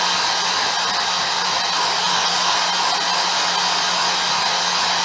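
Handheld hair dryer running steadily: an even blowing rush with a faint, constant motor hum beneath it.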